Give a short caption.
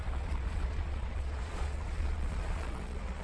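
Motor of an open canal tour boat running steadily under way, a constant low hum, with its wake churning and splashing close by and wind buffeting the microphone.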